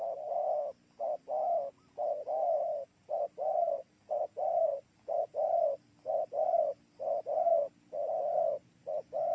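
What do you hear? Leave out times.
Spotted dove cooing.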